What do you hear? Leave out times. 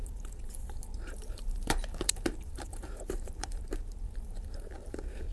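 Close-up chewing of Turkestan clay: wet, crumbly crunches and mouth sounds at an uneven pace. Sharper crunches mark bites taken off the chunk, a few of them louder, scattered through.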